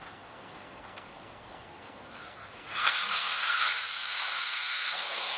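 Air hissing out of a fully pressurized tire through its valve stem as the valve core is unscrewed with a core removal tool: after a few faint clicks, a sudden loud, steady rush of air starts about two and a half seconds in and keeps going.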